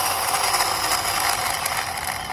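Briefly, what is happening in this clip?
Worx WG305 14-inch 8-amp corded electric chainsaw running free in the air, not cutting, to show how much noise it makes. It starts suddenly at full speed.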